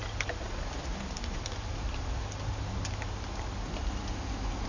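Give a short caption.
Chickadee pecking at seed in a wooden platform feeder.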